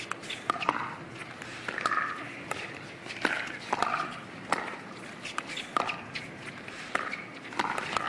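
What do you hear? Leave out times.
A pickleball rally at the net: irregular, repeated sharp pops of paddles striking a plastic ball, many in quick succession, with players' footwork on the hard court.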